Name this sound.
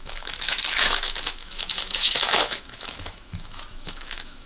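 card pack wrapper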